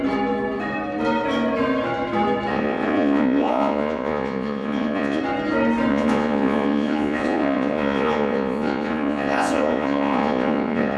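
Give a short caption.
A ring of six church bells, cast in 1789 by Robert Dalton, being rung in changes with a soft, pleasant tone: a steady stream of overlapping strikes.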